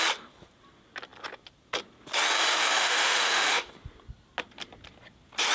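Cordless drill run free in short bursts, its motor whining at a steady pitch: a spell that stops just after the start, another of about a second and a half in the middle, and a third that starts near the end. Small clicks and knocks of handling fill the gaps between.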